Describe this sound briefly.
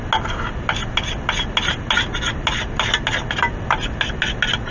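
A metal spoon stirring melted chocolate in a stainless steel saucepan and scraping it out, clinking and scraping on the metal.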